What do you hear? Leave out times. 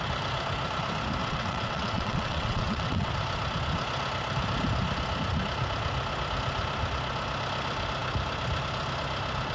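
John Deere 5100R tractor's diesel engine running with a rotary tiller hitched behind.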